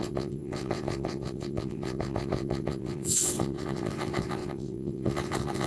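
A plastic scratcher tool scraping the coating off a lottery scratch-off ticket in quick, repeated strokes, with one louder, sharper scrape about three seconds in. A steady low hum runs underneath.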